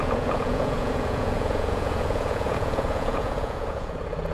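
BMW G 310 GS motorcycle's single-cylinder engine running steadily at low speed, easing off slightly near the end as the bike slows.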